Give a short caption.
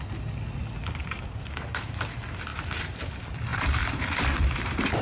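Low, steady rumble of a pickup truck's engine idling, with scattered short crackles and rustles close to the microphone.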